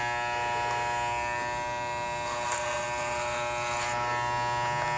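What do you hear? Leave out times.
Corded electric hair clippers running with a steady buzz while they cut long mannequin hair held on a comb. Short rasping moments come through as the blades bite into the hair.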